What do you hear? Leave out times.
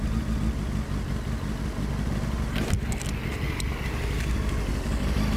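2002 Honda Hornet 600's inline-four engine idling through its stock exhaust, with quick throttle blips that rise and fall in pitch.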